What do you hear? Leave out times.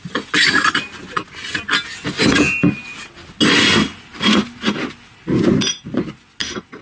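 Scrapes, taps and knocks of a steel square tube being marked and handled.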